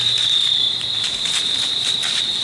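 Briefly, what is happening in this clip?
A steady, high-pitched chorus of crickets trilling without a break. A faint low hum comes and goes underneath, and there are a few faint clicks.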